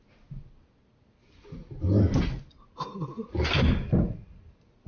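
Dogs play-fighting: two bursts of growling and woofing mixed with heavy thumps, about two seconds in and again from about three seconds in, the second one the loudest.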